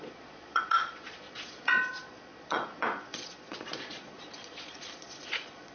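Kitchen things being handled and set down on a wooden counter: four sharp clinks and knocks, the first two with a short ringing tone, followed by a few softer taps.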